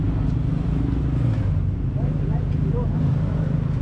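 Steady low hum of road traffic, car engines running on the street alongside.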